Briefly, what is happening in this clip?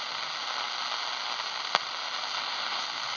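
Shortwave radio receiver giving steady static hiss, with no station coming through.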